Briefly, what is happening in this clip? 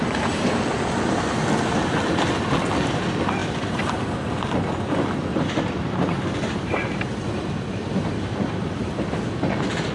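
Freight train of boxcars and tank cars rolling past at steady speed: a continuous rumble of steel wheels on rail with the clicks of wheels over rail joints and a faint high wheel squeal now and then.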